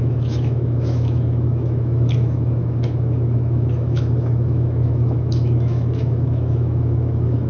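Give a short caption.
Close-up eating of broasted fried chicken: biting, chewing and small crunches of the crust, with wet squishy mouth sounds, over a steady low hum.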